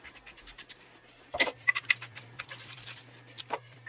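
Galvanized steel pipe being screwed by hand into a threaded T fitting: a run of small metallic ticks and clicks as the threads turn, with a louder click about one and a half seconds in and another near the end.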